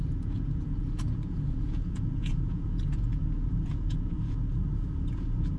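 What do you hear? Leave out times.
Steady low rumble of a pickup truck's engine idling, heard from inside the cab.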